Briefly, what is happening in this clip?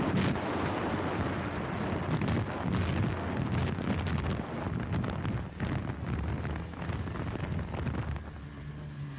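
Snowmobile engine running at trail speed under heavy wind buffeting on the phone's microphone.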